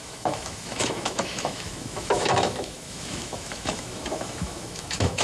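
A microwave oven's door and a baking ring dish being handled as the dish is taken out: scattered clicks and clatter, a louder scraping rattle about two seconds in, and a sharp knock about four and a half seconds in.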